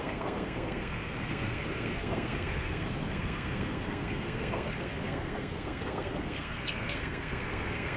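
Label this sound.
motorbike traffic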